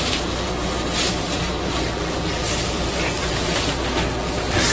Soundscapes > Indoors
Working at office with open window
ambiance, click, computer, keyboard, mouse, office, typing